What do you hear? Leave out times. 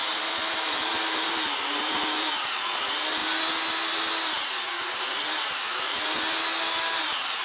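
Food processor motor running continuously, blending a thick, dough-like base mixture; its pitch wavers slightly a few times as the load shifts.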